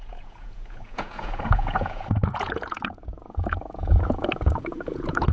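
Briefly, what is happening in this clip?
Water sloshing and knocking around a camera at the waterline.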